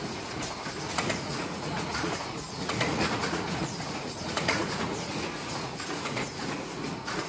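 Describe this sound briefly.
Automatic flat earloop face mask production line running: a steady mechanical clatter with repeated short clacks as the machines cycle.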